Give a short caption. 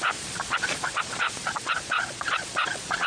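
Red-legged partridge calling.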